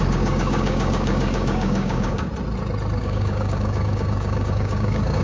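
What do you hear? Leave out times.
Komatsu WA180 wheel loader's diesel engine running with a rapid, even knocking from a failed connecting-rod bearing, the engine finished in the owner's view.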